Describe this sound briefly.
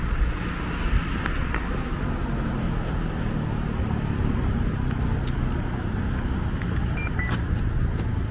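City street traffic on wet roads: a steady rumble of passing cars with tyre hiss.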